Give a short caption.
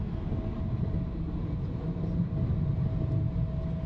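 Airliner cabin noise on approach with the flaps extended: a steady low rumble of engines and rushing air.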